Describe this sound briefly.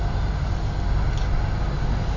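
Steady low background rumble, with a couple of faint light clicks.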